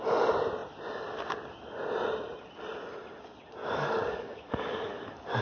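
A person breathing heavily and steadily close to the microphone, with a breath swelling about every second or so.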